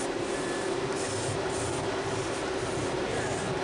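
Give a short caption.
SINAJET vertical inkjet cutter plotter running, its servo-driven carriage travelling along the rail over the paper. A steady hum runs throughout under a dense, irregular patter of short ticks from the moving head.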